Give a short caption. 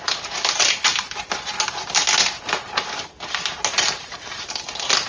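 Cricut Infusible Ink transfer sheet being weeded by hand: the ink sheet cracking and crinkling as pieces are broken off and peeled from its clear carrier film.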